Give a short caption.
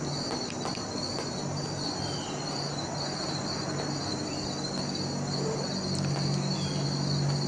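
A steady, high-pitched chorus of insects chirping.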